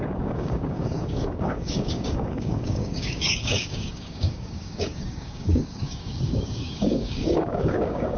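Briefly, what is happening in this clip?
Road traffic: loaded lorries and a car passing close by on a highway, engine and tyre noise mixed with wind on the microphone.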